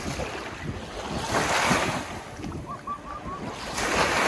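Wind buffeting the microphone over lake water washing and lapping, with two louder rushing surges, about one and a half seconds in and again near the end.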